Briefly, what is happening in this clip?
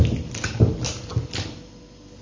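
Hands pressing and gathering soft, wet msemen dough in a clay bowl.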